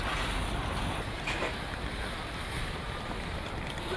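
Steady open-air background noise with a low rumble of wind on the microphone, and a faint knock about one and a half seconds in.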